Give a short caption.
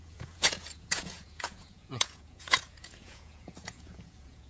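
Small metal hand trowel chopping and scraping into hard, stony soil.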